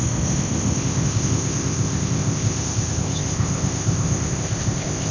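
Steady outdoor background noise: wind rumbling on the microphone, with a constant high hiss over it.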